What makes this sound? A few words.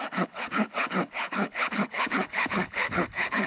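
hand saw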